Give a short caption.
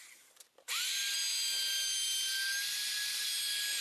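Handheld router with a flush-trim bit trimming the edge of Formica laminate: a high, steady motor whine that dips briefly in pitch when the bit bites into the laminate.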